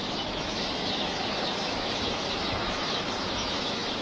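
Open-air ambience: a steady low hiss with many small birds chirping in quick, high twitters.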